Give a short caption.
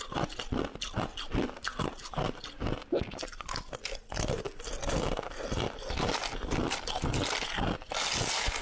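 Thin flakes of crushed ice crunching and crackling close to the microphone in rapid, dense clicks. The ice is bitten and chewed, and scraped and rattled as a hand rummages through the flakes in a plastic tub.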